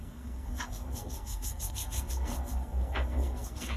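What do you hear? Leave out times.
Light scratching and scraping of a cat's paws on a tiled floor around a metal floor drain.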